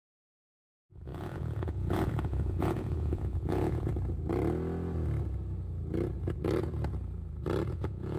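Third-generation CFMOTO ATV's V-twin engine running through an aftermarket stainless-steel dual exhaust, starting abruptly about half a second in and revved repeatedly, the revs rising and falling, over a deep steady rumble.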